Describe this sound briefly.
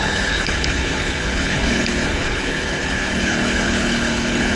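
ATV engine running steadily while riding a gravel dirt trail, its pitch dipping and picking up again as the throttle changes, over a low wind rumble on the microphone.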